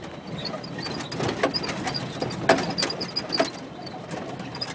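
Vehicle running along a rough dirt road, heard from inside the cab: a steady engine and road rumble with the body rattling and knocking over the bumps, the sharpest knocks about one and a half, two and three quarters, and three and a half seconds in.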